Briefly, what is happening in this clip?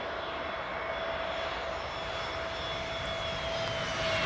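Airbus A320neo with CFM LEAP-1A engines on its landing pass.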